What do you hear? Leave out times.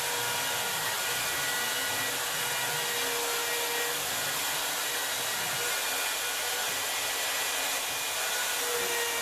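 Home-built CNC router's spindle running and its bit cutting a carved pocket into a painted wooden block: a steady machine hiss with faint whining tones that come and go as the cut moves.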